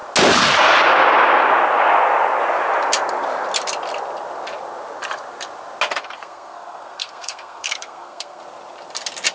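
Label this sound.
rifle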